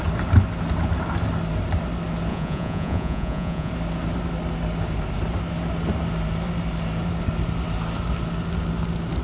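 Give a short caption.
Diesel engine of a Sumitomo SH210-5 hydraulic excavator running steadily under load while it loads a dump truck.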